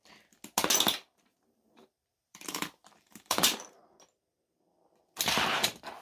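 Plastic clicks and clatters of a Beyblade spinning top and its launcher being handled and launched onto a plastic tray. There are several short separate noises, and the loudest and longest comes about five seconds in.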